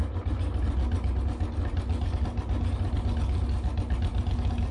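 A loud engine running steadily at idle: a low rumble with a fast, even pulse.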